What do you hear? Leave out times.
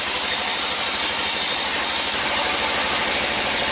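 Sawmill band saw running and cutting through a dry, weathered log: a loud, steady noise of the blade in the wood with the machine running under it.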